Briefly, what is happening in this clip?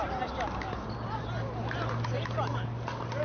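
Pickleball rally: sharp pops of paddles hitting the plastic ball, repeated at irregular intervals and mixed with more distant pops from neighbouring courts, over steady background chatter of players and spectators.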